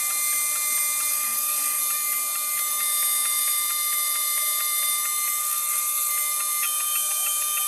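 AlgoLaser DIY Kit MK2 diode laser engraver running an engraving test: a steady hiss with a high stepper-motor whine and rapid, regular light ticking as the head moves back and forth. The whine steps up in pitch about seven seconds in.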